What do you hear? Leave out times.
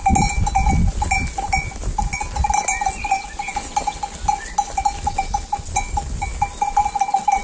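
Sheep bells tinkling and clanking without a break as the flock grazes, a steady flickering ring.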